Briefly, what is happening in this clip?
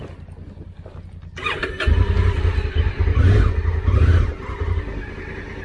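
Engine of a Honda Africa Twin CRF1000L (a parallel twin) running steadily, heard from on the bike as it rolls down a steep, rocky dirt track.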